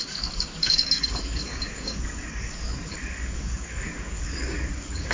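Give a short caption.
Steady high-pitched drone of insects.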